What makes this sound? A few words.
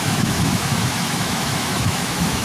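monkey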